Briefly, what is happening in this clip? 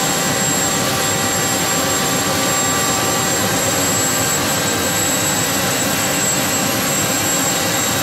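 Homemade turbocharger-based jet engine running with a steady high whine over a rushing noise.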